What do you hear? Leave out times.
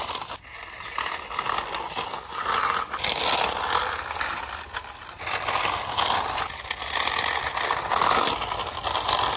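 Plastic wheels of a toy sedan car rolling and scraping along a rough concrete wall top as it is pushed by hand: a continuous gritty rattle that swells and fades.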